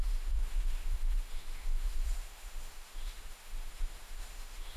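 Rain falling, with birds giving several short chirps throughout, over a low, fluctuating rumble.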